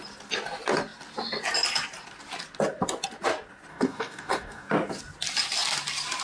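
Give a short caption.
Small metal parts of a replacement aluminium-window handle and hand tools clicking, clinking and scraping as the handle is put together: irregular sharp clicks and knocks with a few short stretches of scraping.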